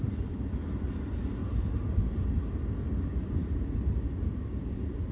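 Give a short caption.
Long freight train of covered hopper cars rolling along the canyon track: a steady low rumble.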